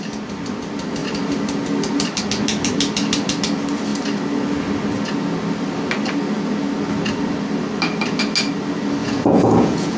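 Flour being sifted through a plastic hand sieve over a mixing bowl: the sieve rattles in a quick run of light clicks, about nine a second, with a few more scattered clicks after. A short thud near the end, as a glass is set down, and a faint steady hum underneath.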